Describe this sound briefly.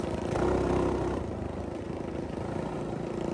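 Coleman BT200X mini bike's small single-cylinder engine running under throttle while riding.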